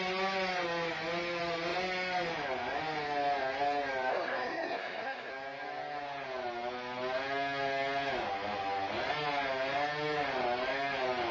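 Chainsaw engine running under cutting load, its pitch sagging and climbing back several times.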